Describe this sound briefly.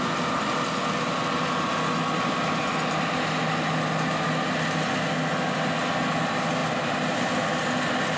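2018 John Deere S780 combine, its 473 hp diesel engine and threshing machinery running under load while harvesting wheat.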